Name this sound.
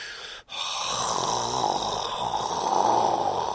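snoring person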